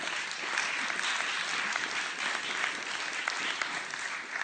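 Audience applauding, a steady patter of many hands clapping that starts to die away at the very end.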